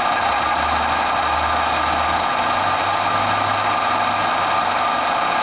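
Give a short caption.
1982 Phillips gun drilling machine running steadily while its spindle head feeds slowly along the ball screw: an even mechanical hum with a steady high whine, unchanging throughout.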